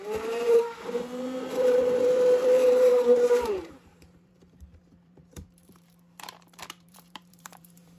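Handheld immersion blender whirring in a bowl of frothy soap solution. It cuts out and restarts right at the start, then winds down about three and a half seconds in. After that there are faint clicks, and a plastic packet crinkles near the end.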